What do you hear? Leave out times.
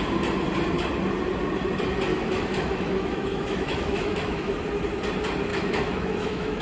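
A New York subway train pulling out on the far track.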